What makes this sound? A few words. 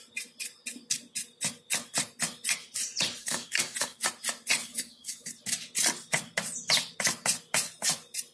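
brush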